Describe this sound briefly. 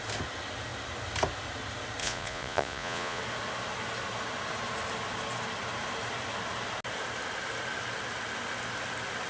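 Kitchen prep sounds: rapid scraping strokes of a hand vegetable peeler on a vegetable.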